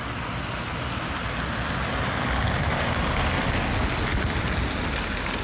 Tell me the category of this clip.
Sound effects > Vehicles